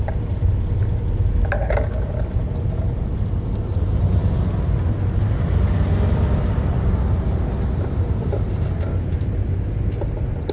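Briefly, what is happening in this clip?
Street traffic ambience: a steady low rumble of road vehicles, swelling a little late on as a vehicle passes.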